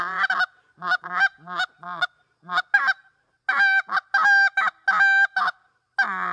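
Canada goose call blown by a skilled caller: a fast run of short clucks and honks, each note breaking sharply in pitch, then four longer honks about two a second, and one longer drawn-out call near the end.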